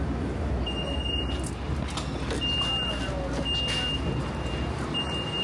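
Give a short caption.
Door warning beeps on a Siemens S700 light-rail car.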